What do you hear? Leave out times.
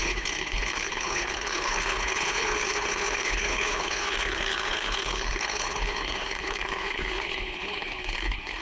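Two-stroke 440 racing snowmobile engine idling.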